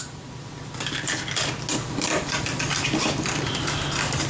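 Small metal camera parts clicking and rattling against a clear plastic parts dish as they are picked through, a rapid, irregular run of light clicks starting about a second in.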